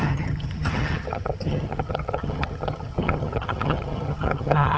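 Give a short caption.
Wind buffeting the microphone in a steady low rumble, with footsteps crunching in snow.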